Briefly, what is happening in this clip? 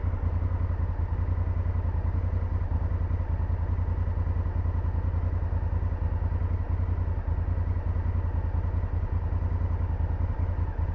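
Honda Africa Twin parallel-twin engine running steadily at low revs, a deep, even rumble.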